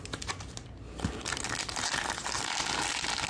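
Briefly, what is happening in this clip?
A 2015 Topps Platinum football card pack's foil wrapper crinkling and tearing as it is ripped open by hand.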